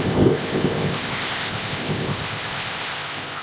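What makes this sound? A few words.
thunderstorm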